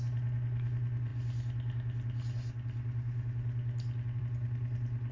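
A steady low mechanical hum with a fast, even flutter, with a few faint clicks over it.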